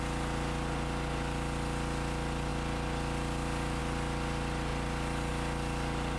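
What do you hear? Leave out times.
Gas pressure washer's 4 HP 160cc single-cylinder engine running steadily at a constant speed.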